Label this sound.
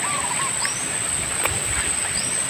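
bird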